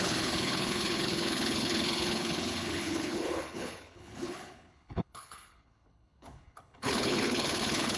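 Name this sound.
power tool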